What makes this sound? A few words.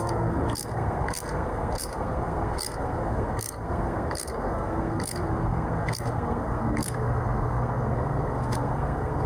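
metal tools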